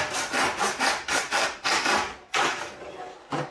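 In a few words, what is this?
hand saw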